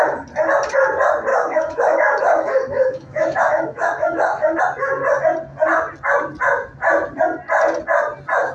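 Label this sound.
dog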